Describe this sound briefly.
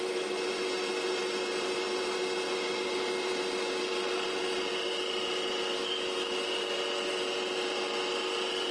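Metal lathe running steadily while its cutting tool takes a turning pass along a bar held between the chuck and a live center, hand-fed by the carriage handwheel.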